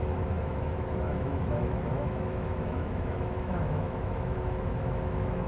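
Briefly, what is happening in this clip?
Shuttle bus in motion, heard from inside the cabin: a steady engine and road rumble with a constant whine held at a few pitches.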